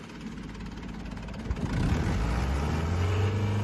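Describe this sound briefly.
Mitsubishi 4D35 four-cylinder diesel engine idling.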